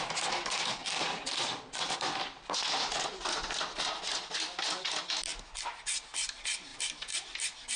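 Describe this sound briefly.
A curved chopper blade splitting and shaving bamboo strips.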